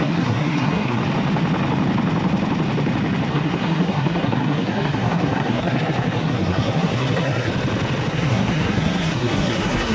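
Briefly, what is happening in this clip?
Boeing CH-47 Chinook tandem-rotor helicopter running loud and steady: a rapid low beat from its rotors under a high turbine whine.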